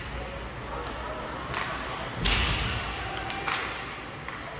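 Ice hockey play in an echoing rink: a few sharp knocks from the puck, sticks and boards, the loudest about two and a half seconds in and others about two, three and a half and four and a half seconds in.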